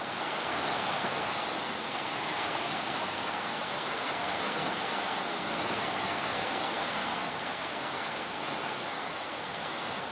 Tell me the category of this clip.
Soundscapes > Nature